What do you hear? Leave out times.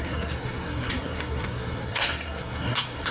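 Plastic wrapping crackling as it is peeled off a block of joined toffee candies.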